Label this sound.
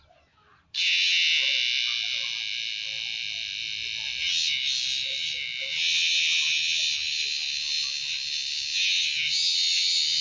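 cicada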